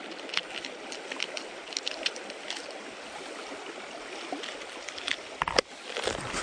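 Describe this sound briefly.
Small stream running over stones, with light clicks of metal spinners and hooks rattling in a plastic lure box as a lure is picked out and changed.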